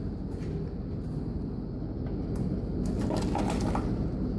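Boxer dog eating frozen blueberries out of a bowl, faint, with a short cluster of small clicks and crunches about three seconds in.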